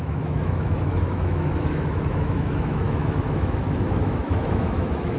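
A steady low engine rumble.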